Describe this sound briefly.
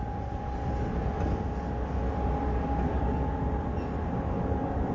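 Southern Pacific diesel locomotive sounding its multi-chime air horn as it pulls past.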